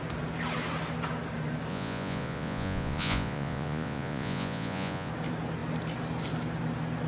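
Adhesive tape being pulled off its roll with a short scraping rip, then handled and pressed in place, with one sharp click about three seconds in. A steady low hum runs underneath.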